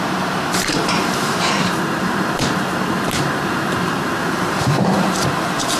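Trading cards being handled and flicked through by hand: faint rustles and slides of card stock, with two sharp clicks less than a second apart near the middle.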